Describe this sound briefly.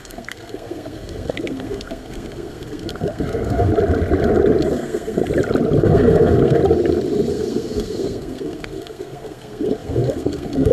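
Scuba diver breathing through a regulator underwater.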